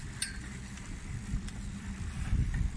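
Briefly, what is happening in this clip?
Twin outboard motors running steadily as the boat moves, a low drone with the wash of the wake and wind buffeting the microphone in low thumps.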